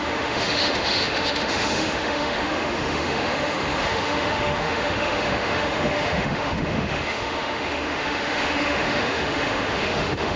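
Norfolk Southern intermodal freight train's double-stack container cars rolling past in a steady rumble of wheels on rail, with thin high wheel squeal over it and a brighter screech about half a second in.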